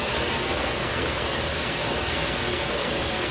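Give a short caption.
Steady, even rushing noise with a faint constant hum, like a kitchen extractor fan running.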